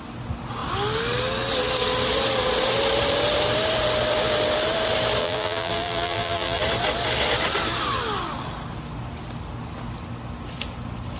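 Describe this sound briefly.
EGO 56-volt battery-powered electric chainsaw cutting through river birch logs about ten inches thick.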